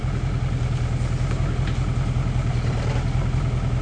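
Engine of an off-road side-by-side running steadily without revving, a low even hum.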